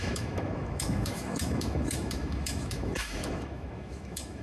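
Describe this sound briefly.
Toy cap-gun revolver firing.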